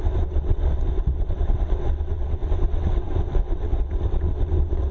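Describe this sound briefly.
Road bicycle riding at race speed: steady wind rush buffeting the camera's microphone, with tyre noise on the track's asphalt underneath.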